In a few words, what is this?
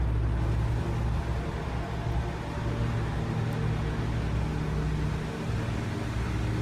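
machine hum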